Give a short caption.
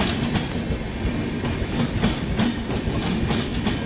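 LHB passenger coaches of an Indian Railways express running past at speed: a continuous loud rumble of steel wheels on the rails, with rapid clicking as the wheels cross rail joints.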